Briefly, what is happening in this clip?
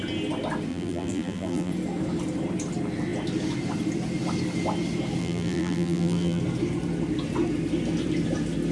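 Water running steadily into a fish tank.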